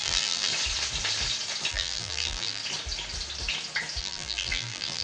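Chopped onion frying in hot oil in an aluminium pot: a steady sizzling hiss with small crackles.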